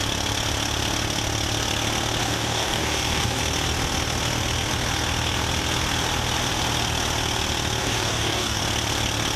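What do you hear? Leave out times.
Mini Cup race car's engine running steadily under way on a dirt oval, heard from inside the cockpit, with no large rises or drops in pitch.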